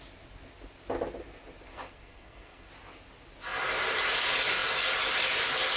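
Water tap running steadily into a sink, starting about three and a half seconds in after a couple of faint knocks.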